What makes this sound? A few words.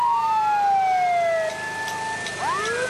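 siren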